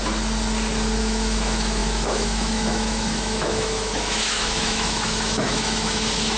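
A few soft knocks and a short rustle from people moving about the room, over a steady low hum.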